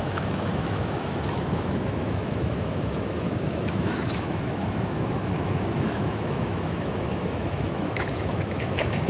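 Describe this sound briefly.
Shallow stream water running over rocks, a steady rushing hiss.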